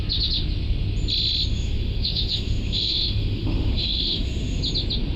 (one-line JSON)
{"title": "Cleveland Way, Filey, UK - sounds at a mist net ...", "date": "2019-10-15 10:30:00", "description": "sounds at a mist net ... a bird ringing site ... a recording of a recording of a tape loop used to attract birds to the area ... parabolic ... background noise ... conversations from a dog owner ... plus the mating call of a reversing vehicle ...", "latitude": "54.22", "longitude": "-0.28", "altitude": "46", "timezone": "Europe/London"}